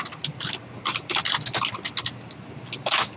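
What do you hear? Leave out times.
Computer keyboard typing: irregular clicks of single keystrokes as a short line of text is typed.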